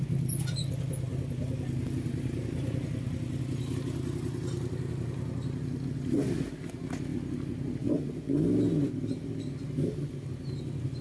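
Several motorcycles idling close by, their engines running steadily, with a few short revs that rise and fall in pitch in the second half.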